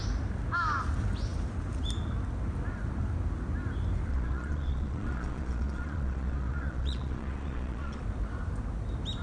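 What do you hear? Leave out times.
Outdoor bird calls over a steady low rumble.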